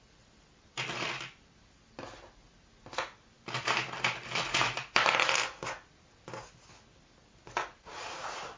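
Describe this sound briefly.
Knit fabric rustling and sliding on a tabletop, broken by small plastic clicks of Clover Wonderclips being snapped onto the seam edges, in irregular bursts.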